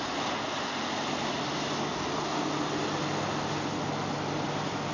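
Thundercat racing powerboats' outboard engines droning steadily, a low even hum under a loud, constant rushing noise.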